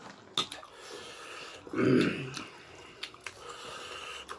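Close-up eating sounds from a hand-eaten meal: a sharp click about half a second in, then a short, loud throaty voiced sound about two seconds in, with scattered small mouth clicks and smacks.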